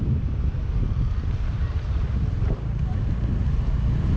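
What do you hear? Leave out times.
Wind buffeting the microphone of a camera mounted on a moving motor scooter, with the scooter's small engine running underneath.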